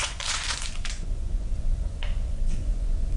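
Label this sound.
crinkling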